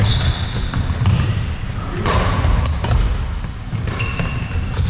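Badminton rally: rackets strike the shuttlecock back and forth, about six sharp hits roughly a second apart, echoing in a large hall, with short high squeaks between some of the hits.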